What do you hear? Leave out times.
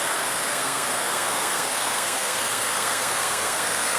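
Steady rush of a rocky forest river: an even wash of water noise that holds level throughout.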